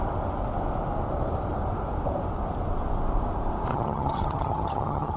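Steady rumble of road traffic on a highway overpass, with a few light clicks about four seconds in.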